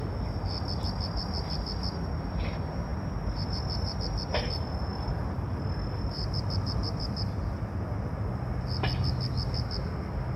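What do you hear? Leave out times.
Insects chirping, faint.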